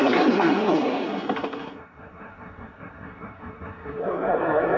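A train running on the rails, then duller, older-sounding film audio of a D51 steam locomotive. About four seconds in, its steam whistle starts and is held steady, several tones at once.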